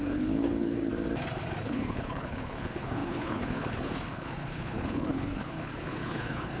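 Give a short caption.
Dirt bike engine running while riding, revving up and down repeatedly between steadier stretches.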